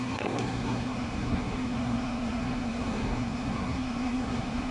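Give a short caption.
A steady mechanical hum from a running appliance, with a few sharp clicks.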